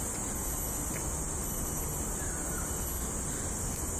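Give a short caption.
Steady outdoor background noise, a low rumble under a constant high hiss.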